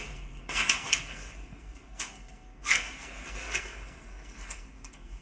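A small trowel scooping wet cement mortar out of a plastic bucket and dropping it onto bubble-wrap sheeting in a wooden form, filling it to cast a concrete base: a string of irregular short scrapes and wet slaps.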